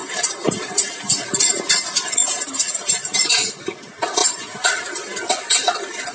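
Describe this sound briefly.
A utensil scraping and clinking against a stainless steel bowl as thick gram-flour batter is stirred by hand: a rapid, uneven run of clicks and scrapes with a few short pauses.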